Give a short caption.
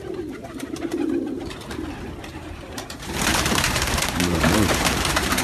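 Domestic pigeons cooing repeatedly.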